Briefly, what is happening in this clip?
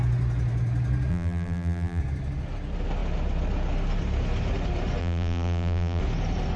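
A Commer lorry's engine running steadily as the lorry pulls a low-loader trailer past.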